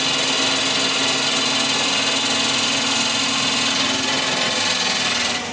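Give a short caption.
Hotpoint washing machine spinning at high speed: a steady motor whine with drum rumble.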